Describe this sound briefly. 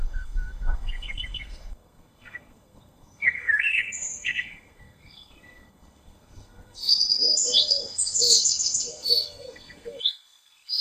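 Small birds chirping and singing in several bursts of quick high notes, broken by short spells of silence.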